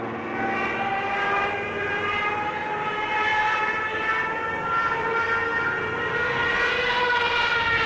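Twin turboprop airplane engines running as the aircraft flies past, a steady droning whine of several tones. The pitch creeps up slightly, then falls from about six and a half seconds in as the plane passes and moves away.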